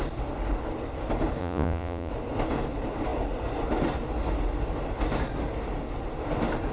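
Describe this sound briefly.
Diesel railcar on the Senmo Line running along the track, heard from inside the car: a steady rolling rumble with the wheels clicking over rail joints again and again.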